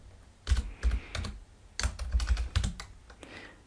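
Typing on a computer keyboard: two short runs of keystrokes, the first starting under a second in and the second about two seconds in.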